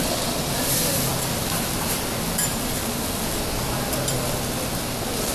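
Split whole fish searing on a steel teppanyaki griddle, a steady high sizzle. Metal spatulas click and scrape against the hot plate; the loudest sharp clack comes a little before the halfway point.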